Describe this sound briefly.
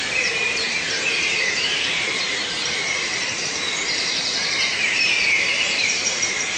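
Nature ambience of many birds chirping and calling over one another, with short bursts of high insect buzzing, over a steady background hiss.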